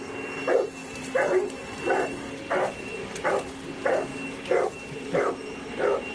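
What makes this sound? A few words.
dog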